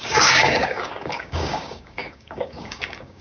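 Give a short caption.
Nine-day-old beefalo calf sucking milk from a rubber bottle nipple: small irregular slurps and clicks.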